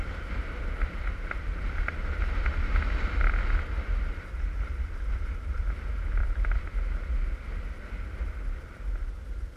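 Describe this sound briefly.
Wind buffeting a GoPro action camera's microphone on a downhill ski run, a steady low rumble.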